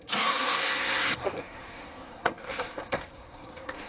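Cordless drill/driver running for about a second while backing out a porthole trim screw, followed by a few sharp clicks and knocks as tools are handled.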